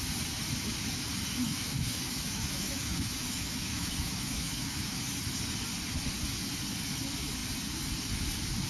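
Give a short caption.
Steam locomotives D51 200 and C61 2 standing in steam, hissing steadily with a low rumble underneath. There is no exhaust chuffing: the engines are not working.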